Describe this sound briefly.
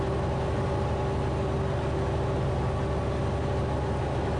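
Inside a semi-truck cab at road speed: the diesel engine's steady drone and road noise, with a constant hum over it. A few faint single ticks are heard now and then.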